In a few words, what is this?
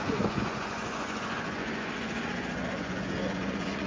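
car engine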